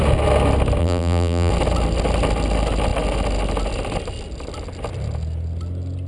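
Honda Elite 80 scooter's small single-cylinder four-stroke engine and the rush of wind and road noise dying away as the scooter slows. The engine then settles to a steady idle from about four and a half seconds in.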